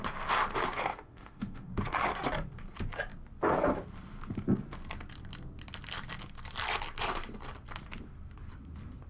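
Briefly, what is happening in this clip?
Foil trading-card packs crinkling and tearing as they are ripped open by hand, in irregular rustling bursts.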